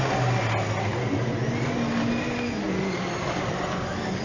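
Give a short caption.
1/24 scale slot cars racing around the track, their small electric motors whining up and down in pitch as they speed along the straights and slow for the corners.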